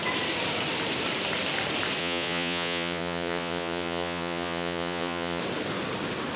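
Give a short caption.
Steady rushing of a waterfall.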